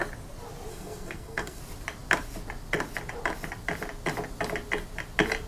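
Plastic fuel cap on a push mower's gas tank being twisted by hand, giving a series of irregular sharp clicks.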